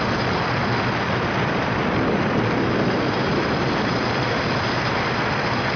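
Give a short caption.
Foot-launched powered hang glider's engine running steadily in flight, with a heavy rush of wind over the microphone.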